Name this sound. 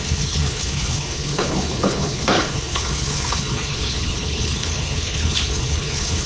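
hand dryer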